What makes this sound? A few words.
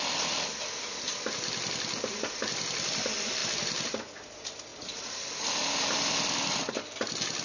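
sewing machine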